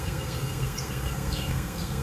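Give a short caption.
Birds chirping in the background over a low rumble.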